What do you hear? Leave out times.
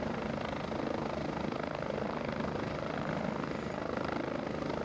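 UH-72 Lakota twin-turbine helicopter.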